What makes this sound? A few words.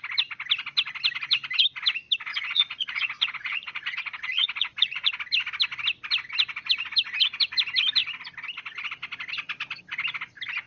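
bulbul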